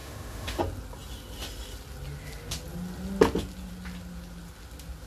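A wooden spatula stirring and turning fried rice in a large nonstick pot, with a soft scraping of rice against the pot. The spatula knocks sharply against the pot twice, about a second in and again past the middle.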